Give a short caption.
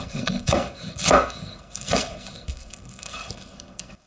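Chef's knife chopping vegetables on a wooden cutting board, each stroke a sharp knock of blade on board. A quick run of slices through a shallot comes first.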